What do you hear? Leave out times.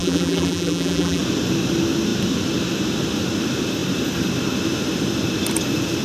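Boeing 787-8 Dreamliner's jet engines running at taxi power: a steady whine over a low hum that slowly fades as the airliner taxis away.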